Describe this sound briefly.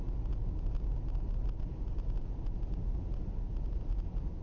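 Steady low rumble of a Mercedes-Benz taxi driving at road speed, heard from inside the cabin.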